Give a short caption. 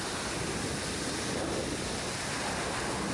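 Ocean surf breaking and foamy water washing up the sand in slow swells, with wind buffeting the microphone.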